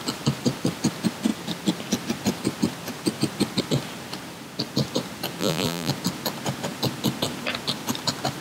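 Felting needle stabbing repeatedly through wool roving into a foam pad, tacking the wool in place: quick short pokes about five a second, with a brief pause about halfway through.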